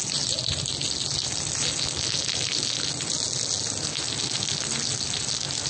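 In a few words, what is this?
scrubbing brush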